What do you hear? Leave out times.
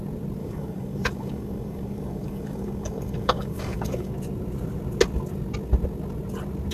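Scattered light clinks and taps of a ladle and canning funnel against glass mason jars as hot brine is ladled in, over a steady low hum.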